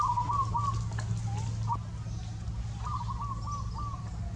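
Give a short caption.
A bird calling.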